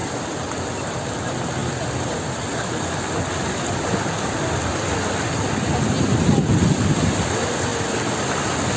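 Floodwater rushing and splashing against a vehicle wading through a flooded street: a steady, dense wash of water that swells about five and a half to six and a half seconds in and cuts off suddenly near the end.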